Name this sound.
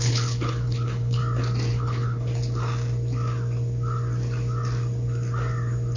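chewing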